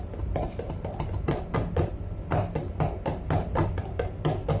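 Fingertips drumming on the clear plastic lids of two instant food cups: a quick, slightly uneven run of light taps, about four a second, a little louder from about halfway through.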